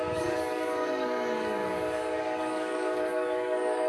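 Locomotive air horn sounding one long, steady, multi-note chord.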